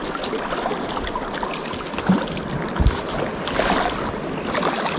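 Swift river current rushing and rippling close by, steady throughout, with a few brief splashy surges about three and a half and four and a half seconds in as a hooked rainbow trout is played to the surface.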